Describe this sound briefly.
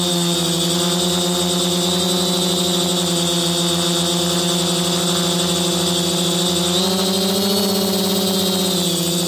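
Quadcopter's brushless motors and propellers, heard up close through its onboard camera, humming steadily as it hovers.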